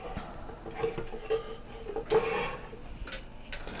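Aluminium beer cans being shuffled and slid together on a wooden table: light rubbing and scraping with a few soft knocks, one longer rub about two and a half seconds in.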